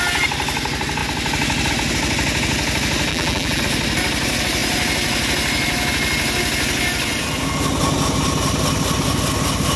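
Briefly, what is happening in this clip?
Engine-driven homemade bandsaw mill running steadily while its band blade saws a long acacia log.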